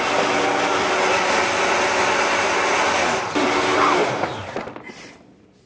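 Countertop blender running steadily as it blends a frappé, with a brief break about three seconds in, then spinning down and stopping near the end.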